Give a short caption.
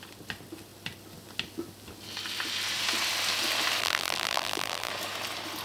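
A plastic spatula scrapes and taps against a nonstick frying pan as ground beef and onion fry.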